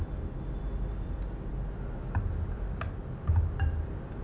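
Chopsticks tapping and clicking against a glazed ceramic dish a few times while grilled pork slices are laid on the salad. One tap near the end leaves a short ring. A steady low rumble runs underneath.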